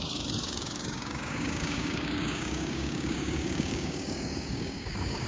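Two gas minibikes, a Massimo MB200S and a Coleman BT200X, racing at full throttle, their small single-cylinder engines running hard in a steady buzz.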